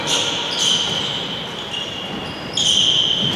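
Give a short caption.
Handball court play: athletic shoes squeaking sharply several times on the wooden sports-hall floor, and a handball being bounced.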